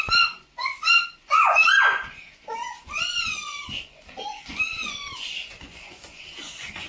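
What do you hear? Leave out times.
High-pitched puppy yaps and whimpers from a toy dog.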